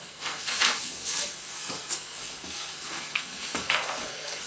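A handful of brief soft knocks and rustles from someone moving about and handling things, spread irregularly over a few seconds, over a faint steady hum.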